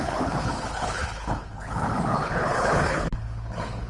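Radio-controlled car running over a dirt track: a loud rushing noise of motor and tyres that cuts off suddenly about three seconds in.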